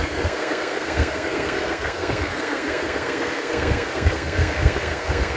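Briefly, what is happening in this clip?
Steady background hiss of indoor room noise, with irregular low rumbles and bumps.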